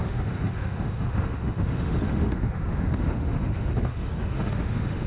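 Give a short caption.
Wind rushing over the microphone of a rider on a moving road bike: a loud, steady rumble.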